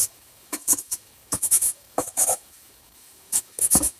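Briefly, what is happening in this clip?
A marker pen scribbling on paper: quick, irregular back-and-forth scratchy strokes in clusters with brief pauses.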